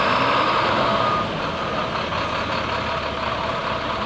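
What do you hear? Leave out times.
International WorkStar single-axle dump truck's diesel engine running as the truck maneuvers at low speed.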